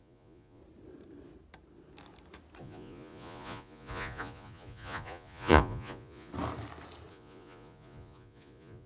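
Burnt debris and rubble crunching and crackling as it is trodden on or shifted, in a run of irregular crunches and sharp knocks, the loudest a little before six seconds in.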